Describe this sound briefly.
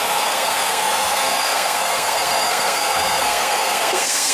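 Vacuum cleaner running with its hose nozzle sucking debris out of the slotted plastic cowl air-intake grille below a car's windscreen. The rushing hiss brightens and dulls several times as the nozzle works over the slots, with a faint thin whistle on top.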